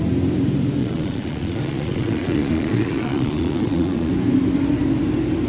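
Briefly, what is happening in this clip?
Street traffic passing close by: motor scooter and car engines running over a wet road surface.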